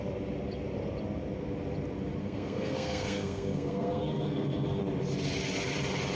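A steady engine drone with several pitched lines, with a short burst of hiss about two and a half seconds in and a longer one near the end.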